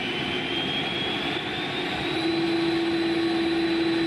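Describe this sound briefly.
A 70 mm 12-blade electric ducted fan in a Super Habu RC jet, throttled up on the ground.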